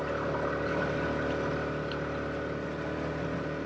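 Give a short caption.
Outboard motor on an inflatable dinghy running steadily under way, heard from aboard the dinghy.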